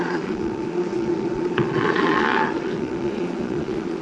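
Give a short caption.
A spoon stirring hot milk and chocolate in a pan on a gas stove, with soft scraping over a steady low hum and faint voices in the background.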